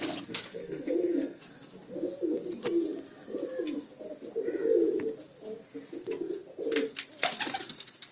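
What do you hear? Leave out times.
Qasuri pigeons cooing over and over, several birds overlapping, with a few sharp clatters among them.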